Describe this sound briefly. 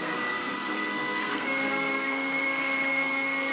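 Homemade plastic-bottle vacuum cleaner running: its 12 V DC motor, fed 20 V and spinning a tin-lid fan, gives a steady high whine over a rush of air as it sucks up styrofoam bits.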